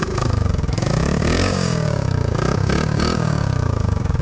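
Honda Wave 110 single-cylinder four-stroke engine with an open racing carburettor, running on a homemade drag bike and revved twice, the pitch rising and falling each time.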